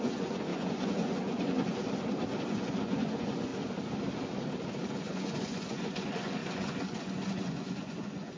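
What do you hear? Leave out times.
Automatic car wash drying blowers running over the car, heard from inside the cabin as a loud, steady rushing drone that blows the water off the windshield.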